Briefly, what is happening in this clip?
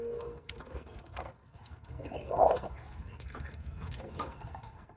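Dogs playing rough: scuffling and running on dirt, with collar tags jingling and dog vocal sounds.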